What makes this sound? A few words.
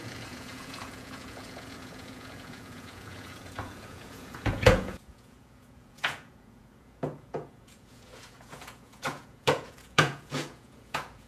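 pouring water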